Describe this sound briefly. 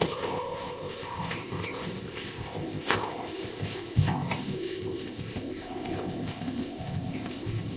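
Cooked rice frying on a hot flat-top griddle with a steady sizzle.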